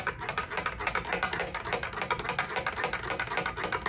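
A spoon stirring briskly in a glass mug of hot chocolate, clinking rapidly against the glass several times a second, stopping just at the end.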